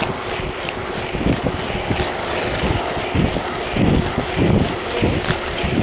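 Bicycle riding along a paved road: wind and road noise with irregular low knocks and rattles over the bumps, and one sharp click about five seconds in.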